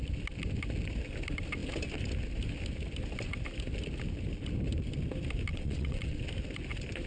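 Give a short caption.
Wind buffeting the microphone of a moving action camera, a steady low rumble, with many scattered clicks and knocks from the camera jolting along a rough dirt trail.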